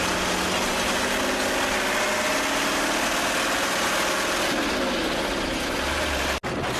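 Bus engine running under way on a dirt road, with steady road noise heard from inside the cabin; the engine pitch shifts about four and a half seconds in. The sound briefly cuts out near the end.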